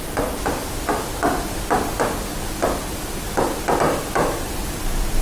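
Marker pen writing on a whiteboard: a run of short, irregular strokes and taps, about two or three a second.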